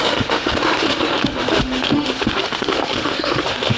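A long wooden stick knocking and scraping against a metal cooking pot as thick wheat-and-rice flour papad dough is stirred and mashed. The knocks come irregularly, two or three a second.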